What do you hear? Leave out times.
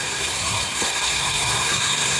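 Electric model railway tank locomotive hauling coaches along the track: a steady motor whine with the wheels rattling on the rails.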